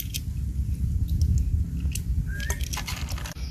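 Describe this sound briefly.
Blood cockle shells clicking and scraping against each other as they are pried open by hand, a few sharp clicks scattered over a steady low rumble.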